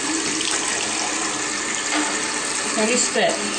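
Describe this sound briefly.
Water running steadily from a tap, a constant rush of noise.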